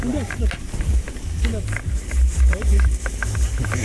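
Wind buffeting the microphone with a steady low rumble, under faint voices and scattered light clicks and rustles of harness gear.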